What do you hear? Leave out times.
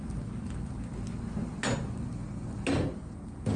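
Stirring rice in a metal pan with a spatula.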